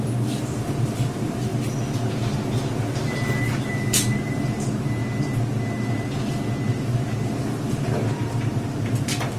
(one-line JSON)
{"title": "Tram, Brussel, Belgium - Tram 51 between Parvis de Saint-Gilles and Porte de Flandre", "date": "2022-05-23 09:21:00", "description": "Underground until Lemonnier Station.\nTech Note : Olympus LS5 internal microphones.", "latitude": "50.84", "longitude": "4.34", "altitude": "23", "timezone": "Europe/Brussels"}